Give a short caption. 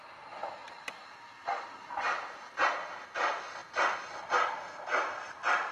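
Zimo sound decoder in a Hornby OO gauge model of the LNER A4 Bittern playing steam exhaust chuffs through its small speaker.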